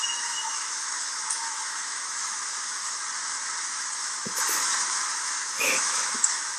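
Applause from a large audience, a dense and steady clapping that swells slightly about halfway through.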